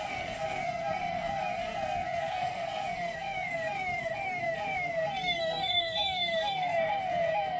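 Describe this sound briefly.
Police vehicle siren wailing continuously in fast, repeating falling sweeps, with a few short higher-pitched tones sounding over it now and then.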